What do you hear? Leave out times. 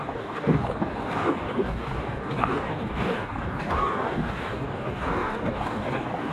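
Paddle strokes of a marathon racing canoe, splashing the water in a steady, regular rhythm, with wind buffeting the microphone.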